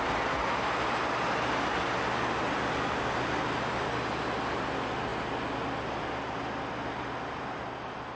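Steady rushing noise of a Budd-built rapid transit train, gradually fading away.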